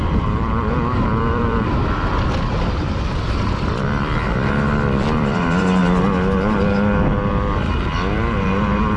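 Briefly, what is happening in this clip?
Yamaha PW50's small 49cc two-stroke single being ridden hard. Its pitch climbs under throttle and drops off several times over the stretch, as it goes on and off the gas. Wind rushes steadily across the onboard microphone.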